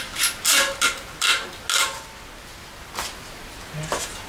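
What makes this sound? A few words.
bicycle cassette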